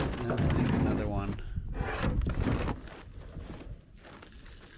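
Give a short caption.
Snow shovels scraping and chunks of heavy, wet snow knocking into a plastic jet sled, with a plastic tarp rustling, in an irregular run of scrapes and thuds.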